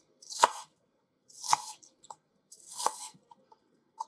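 Kitchen knife chopping a peeled apple into small cubes on a wooden cutting board: three strokes about a second apart, then a fainter tap near the end.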